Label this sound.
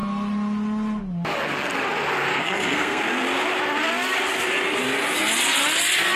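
car engine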